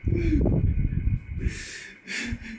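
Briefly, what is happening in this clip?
A man breathing hard and sighing in distress.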